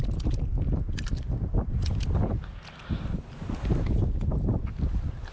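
Strong wind buffeting the microphone, a heavy low rumble, with scattered short clicks and knocks from handling.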